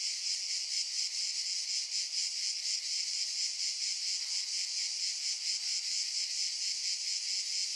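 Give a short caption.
A dense insect chorus: a fast, steady, high-pitched chirring that holds unchanged throughout.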